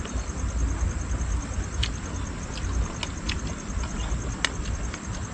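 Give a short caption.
Insects chirring steadily in a rapid, high-pitched pulse, over a low rumble, with a few faint sharp clicks.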